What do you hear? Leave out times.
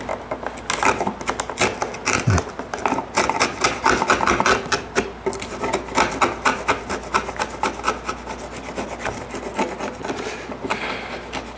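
A cranked 'indu' chisel paring and scraping the bottoms of notches cut in pine muntins, in rapid repeated strokes that come in bursts. The work trims the cross-lap notch bottoms flat so the joints fit.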